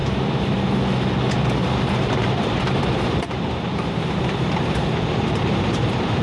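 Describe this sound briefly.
Inside the cabin of an Embraer E-175, a steady rushing hum with a low drone from its GE CF34 engines at idle as the jet rolls slowly on the ramp.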